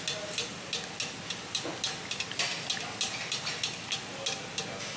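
Chopsticks stirring soup in a stainless steel steamboat pot, clinking against the metal about three times a second and stopping shortly before the end. The broth is being swirled as beaten egg goes in, egg-drop style.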